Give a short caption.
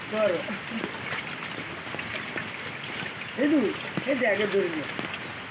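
Steady rain pattering into a shallow puddle on wet ground, with many small drop ticks.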